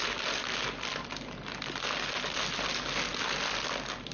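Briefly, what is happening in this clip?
Plastic instant-noodle packets crinkling loudly as hands handle them and tear them open. The crinkling comes in long stretches broken by short pauses.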